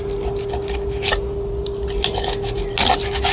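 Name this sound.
knife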